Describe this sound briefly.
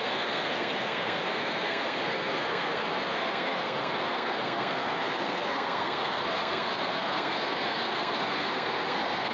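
Water rushing over rock slabs in shallow cascades and rapids: a steady, even rush of white water.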